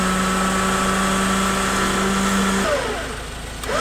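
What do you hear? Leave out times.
Winch on a 4x4 pickup hauling in its line to anchor the stuck truck to a tree: a steady motor whine that sags in pitch several times as it takes up load.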